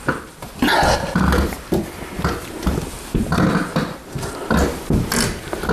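A man shifting his weight and leaning about in a boat seat on a newly fitted seat pedestal: about a dozen irregular knocks, thumps and rustles, with no creaking from the seat.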